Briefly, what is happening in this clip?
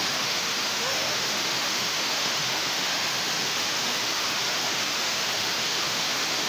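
Shallow stream cascading over sloping rock slabs: a steady rushing and splashing of water.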